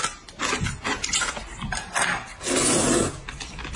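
Two people slurping hot and sour noodles and chewing, a string of short wet clicks with one longer slurp about three seconds in.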